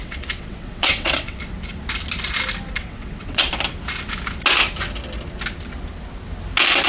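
Small metal screw-and-nut pieces clicking and rattling in a plastic tray as they are picked out by hand: scattered clicks, one sharp click about four and a half seconds in, and a short burst of rattling near the end.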